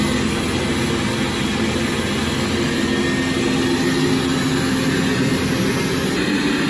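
Robot vacuum cleaner running at the start of a cleaning run, its suction fan whirring steadily with a constant hum.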